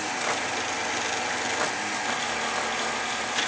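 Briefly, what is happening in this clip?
Prusa i3 3D printer printing: its stepper motors whine in short tones that rise and fall as the print head and bed move back and forth, over a steady fan hiss, with a few faint ticks.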